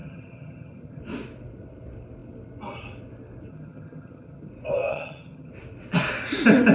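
A man's short, forceful breaths while holding a plank under strain: three brief puffs a second or two apart, then a louder, longer rasping breath near the end.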